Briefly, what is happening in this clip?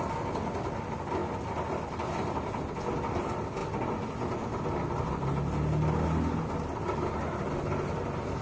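Steady mechanical background hum with a faint steady whine, like a running motor.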